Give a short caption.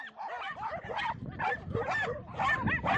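Many kennelled dogs barking together in a continuous, overlapping din.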